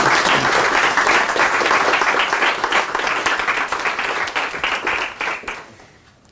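Audience applauding. The applause starts all at once and dies away about six seconds in.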